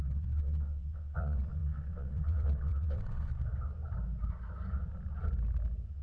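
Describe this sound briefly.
Wind buffeting an action camera's microphone on an open boat at sea: a loud, uneven low rumble that surges and eases.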